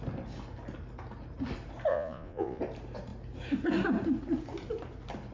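A woman laughing in short bursts, once about two seconds in and again, louder and in quick pulses, about four seconds in, with quieter eating noises from the dog bowls between.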